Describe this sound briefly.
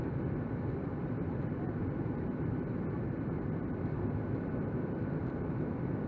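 Steady cabin noise of a jet airliner in flight, heard at a window seat over the wing: an even drone of engines and rushing air, with a few faint steady tones on top, unchanging throughout.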